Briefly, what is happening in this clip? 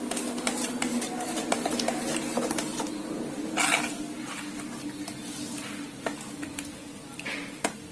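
Steel spoon stirring thick semolina idli batter in a stainless steel bowl: quick clinks and scrapes of metal on the bowl's sides.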